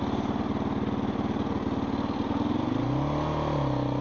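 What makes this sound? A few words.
ATV engine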